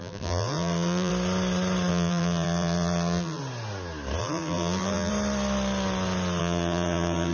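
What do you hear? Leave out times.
Farmertec Holzfforma G372XP two-stroke chainsaw running hard while bucking maple logs, its engine note falling and climbing again several times as it goes in and out of the cuts.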